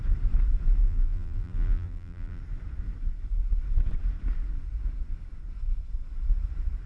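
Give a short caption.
Wind buffeting the action camera's microphone during a downhill ski run, heard as a steady low rumble.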